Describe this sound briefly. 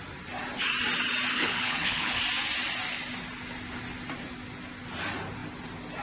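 Automatic plastic thermoforming machine running.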